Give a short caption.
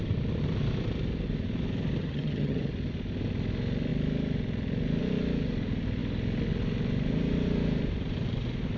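A vehicle engine running steadily under way.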